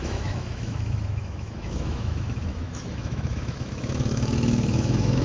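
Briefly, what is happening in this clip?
Honda Click 125i scooter's single-cylinder four-stroke engine running as it rides along.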